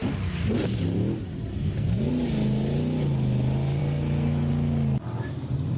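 Snowmobile engine revving hard, its pitch rising and dipping and then held at high revs as the sled stands up on its tail in a wheelie; about five seconds in the engine note drops away. A short steady beep from a video transition sounds at the very start.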